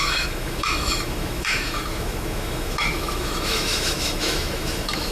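Spoon clinking against a soup bowl: four sharp clinks with a brief ring, the first three about three-quarters of a second apart and the last about a second and a half later.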